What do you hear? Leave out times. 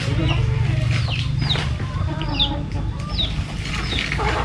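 Free-range chickens clucking, with many short high chirps that fall in pitch scattered throughout.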